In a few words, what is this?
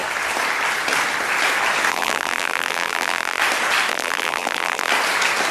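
audience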